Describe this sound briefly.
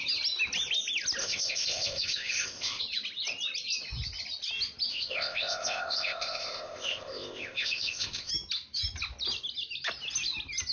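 Birds chirping and twittering rapidly and continuously.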